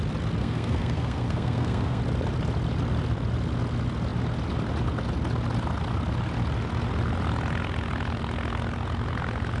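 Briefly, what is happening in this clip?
Piston V-12 engines of WWII fighters, Rolls-Royce Merlins and an Allison, running at low power as a Hawker Hurricane, Supermarine Spitfire and Curtiss P-40 Warhawk start up and taxi. The sound is a steady low propeller-engine drone.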